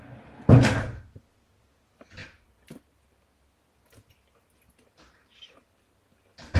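A door thudding shut twice, about half a second in and again near the end, with rustling before the first thud and faint small clicks between.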